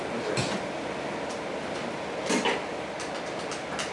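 A few soft clicks and knocks of handling in a pause between songs, over a low room background; the loudest is a quick double knock about two and a half seconds in, with lighter ticks near the end.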